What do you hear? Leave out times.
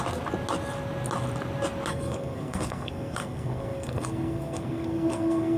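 A metal fork clicking and scraping against a plate while gathering noodles.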